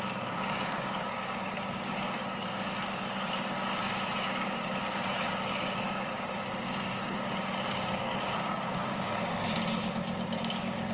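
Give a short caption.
Diesel engine sound for a scale model of a Monighan 10-W dragline, running steadily.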